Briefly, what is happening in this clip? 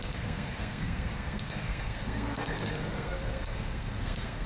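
Computer mouse clicking: about a dozen short, sharp clicks spread irregularly, some in quick pairs, while items are picked from a drop-down list on screen.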